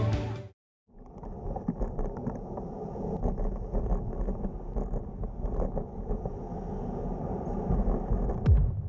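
City street sound from a camera on a moving bicycle: a steady rumble of traffic and rolling tyres, with small knocks and rattles from the bike over bumps. It starts after a short silence about a second in.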